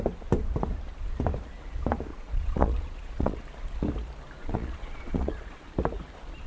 hoscheid, wooden bridge
Walking on a wooden bridge that crosses a small stream
Hoscheid, Holzbrücke
Auf einer Holzbrücke, die einen kleinen Fluss überquert.
Hoscheid, pont de bois
Sur un pont de bois qui traverse un petit ruisseau.
Projekt - Klangraum Our - topographic field recordings, sound objects and social ambiences